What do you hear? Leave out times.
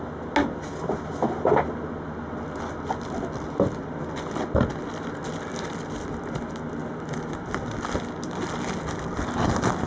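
Packaging handled by hand: a plastic bubble-wrap bag crinkling and cardboard box flaps rustling, with scattered irregular clicks, taps and light knocks over a steady background hiss.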